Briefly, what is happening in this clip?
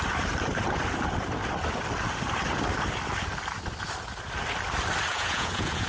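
Wind rushing over the microphone of a camera carried by a skier going downhill, mixed with the hiss of skis sliding on snow.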